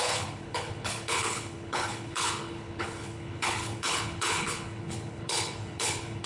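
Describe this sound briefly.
A metal utensil clinking and scraping against ceramic plates and a bowl as chopped herbs, tomato and pineapple are pushed off the plates into a mixing bowl.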